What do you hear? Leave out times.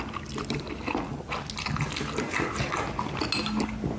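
Close-miked eating of instant ramen noodles with chopsticks: chewing and small clicks throughout.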